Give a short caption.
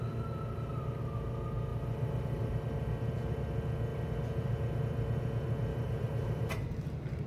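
Commercial espresso machine pulling a double shot: a steady low pump hum.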